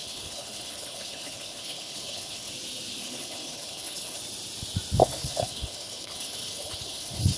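A steady, high-pitched insect chorus drones on. Short low thumps come a couple of times about halfway through and in a cluster over the last two seconds.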